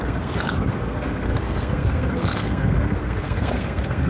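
Small wooden rowing boat on a river: water sloshing against the hull with a couple of short splashes, over a steady low wind rumble on the microphone.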